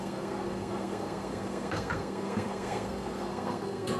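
Steady low hum with faint background hiss, and a few light clinks of a utensil against the stainless steel soup pot, about two seconds in and again near the end.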